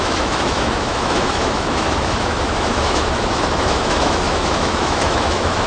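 Steady rain falling on city streets, an even hiss with a low, steady rumble underneath and a few faint ticks of drops.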